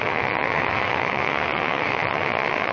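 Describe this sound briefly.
Storm wind, a steady dense rush with no breaks, over a low steady hum.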